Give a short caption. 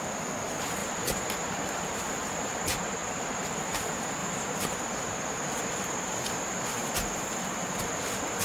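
Insects droning in one steady high tone, over an even background hiss.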